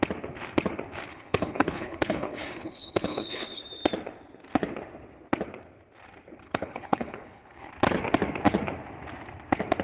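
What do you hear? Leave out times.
Fireworks going off in quick succession.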